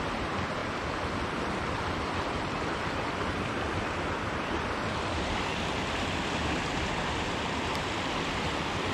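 River water rushing over a shallow riffle and rock ledge, a steady even rush of white noise.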